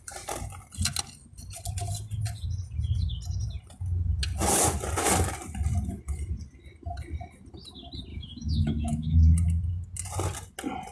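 Small metallic clinks and scrapes of a wrench loosening the terminal nuts and bridge strips on a diesel engine's glow plugs, with a few faint high squeaks and two louder scrapes about halfway through.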